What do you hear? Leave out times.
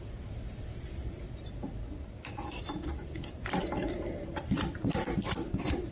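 Workshop handling sounds at a wood lathe.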